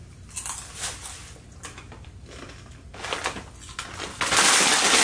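A few soft crunches as a piece of candy is bitten and chewed, then a plastic candy bag crinkling loudly for the last second.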